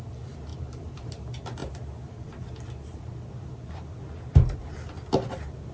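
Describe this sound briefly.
Hands pressing a plastic embroidery hoop down into a plush toy on a wooden table: faint scattered clicks and handling noise.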